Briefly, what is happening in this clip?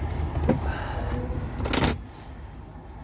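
Lorry's diesel engine running, heard from inside the cab, with a few clicks and knocks.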